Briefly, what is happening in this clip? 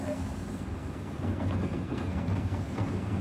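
Heavy diesel machinery running steadily.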